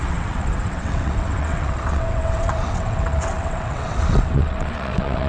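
Steady low outdoor rumble with a faint held tone in the second half and a few light knocks.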